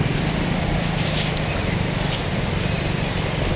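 A vehicle engine running with a steady low drone.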